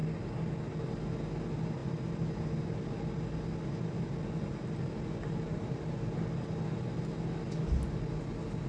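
Steady low mechanical hum, with a dull knock and then a sharp click near the end as the plastic housing of an air-conditioner condensate pump is handled.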